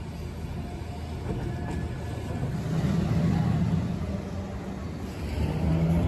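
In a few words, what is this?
tram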